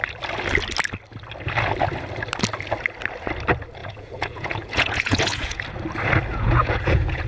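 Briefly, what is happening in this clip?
Sea water rushing and splashing over an action camera mounted on the nose of a surfboard riding a wave: a steady rush with a low rumble and repeated sharp splashes.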